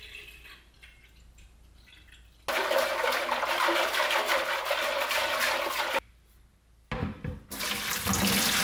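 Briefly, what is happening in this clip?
Water sloshing inside a rusty metal fuel tank and being poured out into a bucket, rinsing loose rust chunks from the tank.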